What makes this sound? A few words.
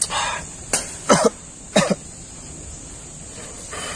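cough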